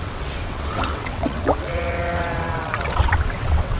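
Paddling a canoe: a few light knocks of the paddle against the canoe, and about two seconds in a single steady squeal lasting about a second.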